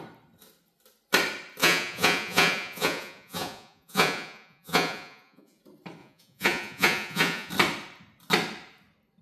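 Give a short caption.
Chef's knife chopping a red onion on a wooden cutting board.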